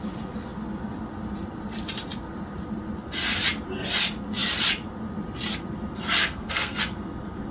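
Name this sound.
butter knife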